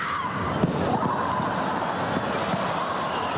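Courtside sound of a tennis match: a steady crowd din with a wavering, voice-like tone running through it and a few sharp knocks.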